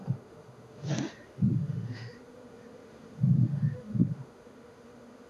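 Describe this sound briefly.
Honeybees buzzing steadily around an open hive, disturbed by the inspection.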